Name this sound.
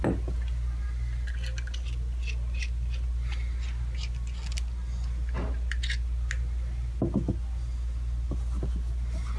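plastic bag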